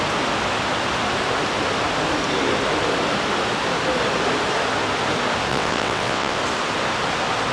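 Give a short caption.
Steady, even background noise with nothing standing out: room tone in a large hall.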